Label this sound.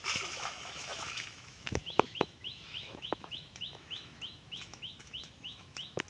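bird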